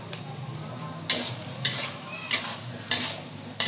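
Five sharp clacks of a kitchen utensil striking a hard surface, about two-thirds of a second apart, over a low steady hum.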